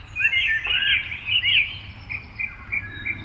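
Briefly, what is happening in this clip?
Several wild birds chirping and singing.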